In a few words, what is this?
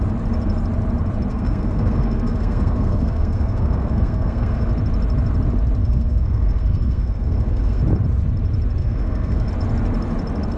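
wind noise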